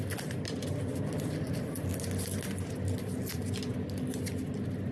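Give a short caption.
Hands handling a coiled white charging cable and its paper wrap: scattered crisp rustles and small sharp clicks.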